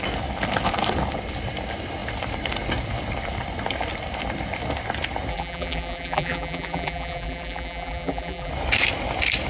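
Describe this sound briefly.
Doenjang soup with tofu and peppers boiling in a stainless steel pot, a low steady bubbling.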